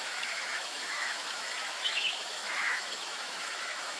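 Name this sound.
animal calls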